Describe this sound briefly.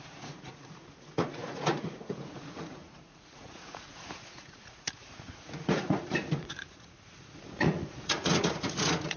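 A small metal wood stove being loaded with firewood and lit.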